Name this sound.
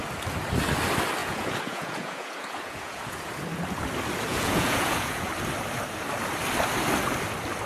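lake waves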